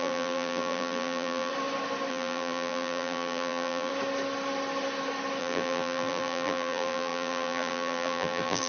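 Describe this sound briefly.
Hiss of an aerosol can of VHT vinyl dye being sprayed, over the steady hum of a window exhaust fan.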